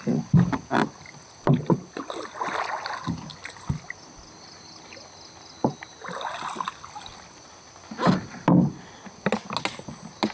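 Irregular knocks and thumps on a small boat, with short stretches of water swishing in between.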